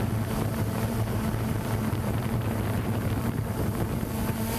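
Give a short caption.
DJI Phantom quadcopter's motors and propellers buzzing steadily, heard from the camera on board, with wind rushing over the microphone.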